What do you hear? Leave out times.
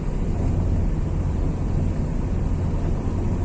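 Car being driven, heard from inside the cabin: a steady low engine and road rumble.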